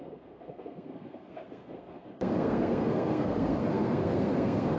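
Chicago 'L' train noise: a rumble inside the car as it runs, then, after a sudden cut about two and a half seconds in, a much louder, steady train noise with a train at the station platform.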